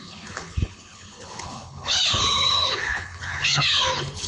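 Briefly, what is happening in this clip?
An orange tabby cat meowing over and over.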